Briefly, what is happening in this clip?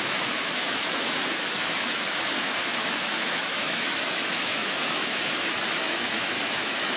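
Water pouring over a row of low travertine cascades into a fast stream, swollen by heavy rain: a loud, steady rush of white water.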